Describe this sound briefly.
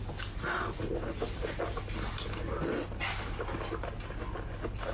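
Close-miked wet eating sounds of soft braised eggplant in chili sauce: chewing and lip smacking in irregular short bursts, a few of them louder.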